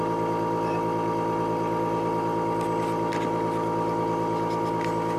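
A steady machine hum: one clear high tone over a lower drone, unchanging, with two faint ticks partway through.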